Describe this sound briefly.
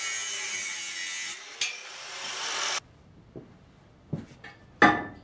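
Electric arc welding on steel tube.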